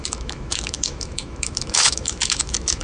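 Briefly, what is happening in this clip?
Gloved hands handling football trading cards and tearing open a foil card pack.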